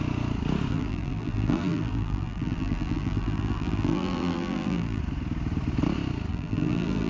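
Yamaha WR450F's single-cylinder four-stroke engine running at low speed close to the microphone, its pitch rising and falling twice as the throttle is opened and closed.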